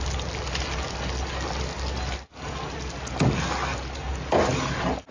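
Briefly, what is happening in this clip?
Metal ladle stirring thick rice porridge (lugaw) in a pot.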